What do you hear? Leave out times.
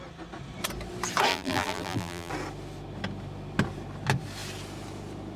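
A few clicks and knocks.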